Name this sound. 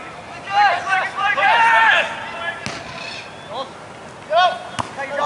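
football kick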